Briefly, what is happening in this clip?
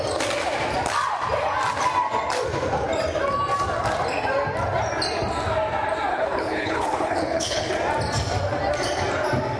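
A basketball dribbling and bouncing on a hardwood gym floor during live play, a string of short sharp knocks, with players' and spectators' voices throughout.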